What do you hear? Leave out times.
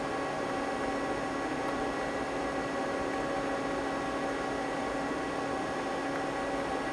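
Steady hum of a powered-up Mazak CNC lathe standing idle: an even fan-like rush with several steady tones in it and no cutting.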